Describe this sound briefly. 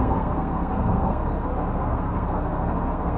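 A 5-ton 6x6 military truck's diesel engine (1991 BMY M925A2), heard from inside the cab, runs steadily at a low idle.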